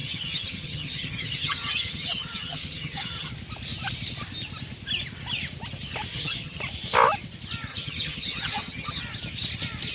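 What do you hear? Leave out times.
Outdoor birdsong.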